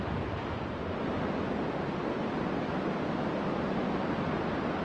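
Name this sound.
river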